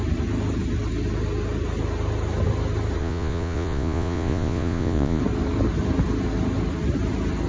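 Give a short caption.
23 hp Vanguard V-twin engine pushing a jon boat along at a steady cruise, a constant low drone with no change in speed.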